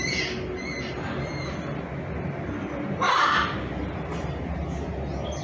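A single loud, harsh macaw squawk about three and a half seconds in, lasting about half a second, with faint high chirps near the start.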